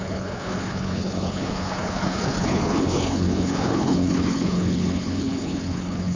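A distant engine passing by, swelling to a peak about three to four seconds in and then fading, over a steady low hum.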